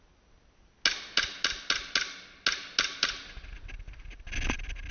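Airsoft pistol firing about eight sharp, echoing shots in quick succession, starting about a second in, with a short pause midway. Softer scuffling and rustling follows near the end.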